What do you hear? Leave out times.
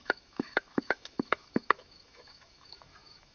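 A new tap being turned by hand with an old T-handle tap wrench in the threaded port of a tractor manifold, to cut fresh threads.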